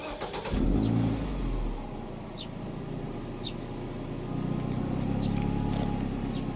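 Nissan C25 Serena's 2.0-litre four-cylinder engine being cranked by the starter, catching about half a second in with a brief flare in revs, then settling into a steady idle through an aftermarket Fujitsubo muffler.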